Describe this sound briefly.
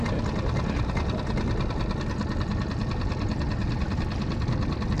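Small outboard motor running steadily, pushing the skiff through the water, with a few brief swells.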